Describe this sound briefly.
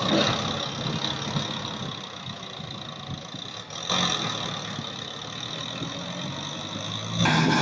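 Kubota M6040SU tractor's diesel engine working as the tractor churns through deep mud, its sound swelling and fading several times.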